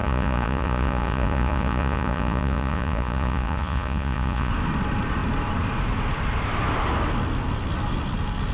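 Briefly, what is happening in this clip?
Steady wind rushing over the microphone of a bike-mounted camera, together with road-bike tyres running on tarmac.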